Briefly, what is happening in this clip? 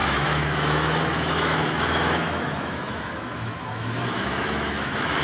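Monster truck's engine revving in several rising and falling surges as the truck climbs over and off a crushed car.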